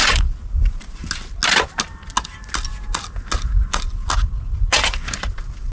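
Pickaxe striking into hard dirt: three heavy strikes, with many lighter sharp clicks and scrapes of tools working the loosened soil between them.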